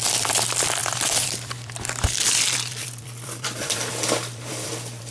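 Plastic packaging crinkling and rustling as it is handled: dense for the first second and a half, with a sharper burst a little past two seconds, then lighter rustles. A steady low hum runs underneath.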